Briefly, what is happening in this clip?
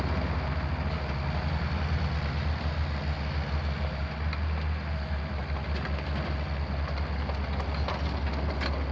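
Mini excavator's four-cylinder diesel engine running steadily.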